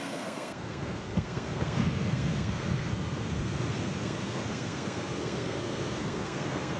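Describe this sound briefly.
Heavy shorebreak waves breaking and washing up the sand.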